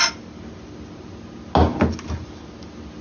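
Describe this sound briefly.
Ramen noodles and soup poured from a pot into a ceramic bowl.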